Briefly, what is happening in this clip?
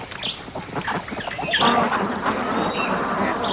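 A flock of mottled brown domestic ducks dabbling and splashing in shallow water: many small splashes and clicks, with a few short calls.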